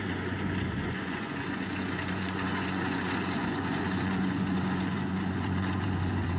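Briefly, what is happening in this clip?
Kubota DC70 combine harvester working in a rice crop.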